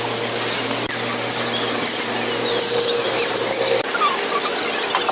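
Steady outdoor hiss with faint bird chirps, then a single sharp tap about four and a half seconds in: a putter striking a minigolf ball on artificial turf.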